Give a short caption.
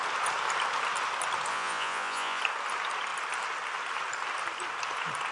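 Auditorium audience applauding.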